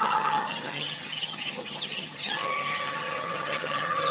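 Farmyard poultry calling faintly: a short call at the start, then one long, steady call held for about two seconds near the end, with faint high chirps throughout.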